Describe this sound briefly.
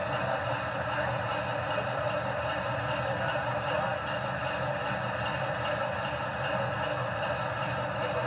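Modern marble saw running steadily as it cuts a marble block into slabs, water running over the cut; an even machine hum. Faint voices are heard in the background.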